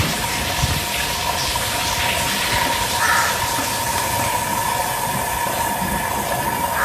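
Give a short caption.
Water hissing steadily into a stainless steel automatic cattle drinking bowl as cows drink, its valve refilling the bowl.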